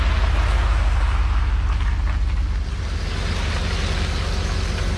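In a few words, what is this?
car engine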